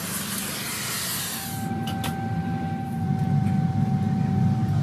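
Oxy-fuel cutting torch hissing as it cuts through a steel bar, stopping suddenly about two seconds in. Then a forge furnace running: a steady low rumble with a thin steady whine and a couple of sharp metal clinks, getting louder near the end.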